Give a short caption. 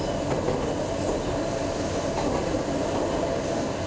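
Ohmi Railway Moha 220-series electric car running at speed, heard from inside the car: steady rumbling wheel and rail noise with a steady whine from its nose-suspended (tsurikake) traction motors and gearing. A few clicks of wheels over rail joints come through.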